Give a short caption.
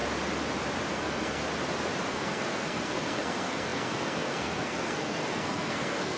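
Rushing water of a stream cascading over rocks.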